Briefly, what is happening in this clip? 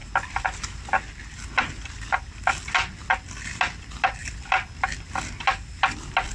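Water buffalo grazing close by, cropping grass.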